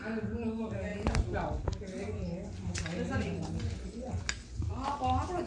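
Indistinct voices of people talking quietly in the background, with a few sharp clicks.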